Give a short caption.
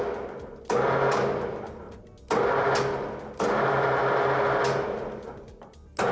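Lathe motor switched on and off again and again with its repaired push-button switch.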